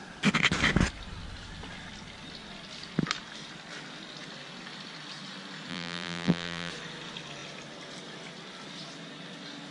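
Handling noise from a handheld camera being carried around: a short burst of rubbing about half a second in, then two light knocks, over a steady faint outdoor hiss.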